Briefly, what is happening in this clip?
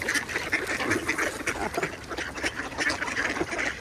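A large flock of ducks quacking and chattering without pause, many birds calling over one another.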